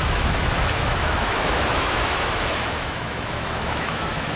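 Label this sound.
ocean waves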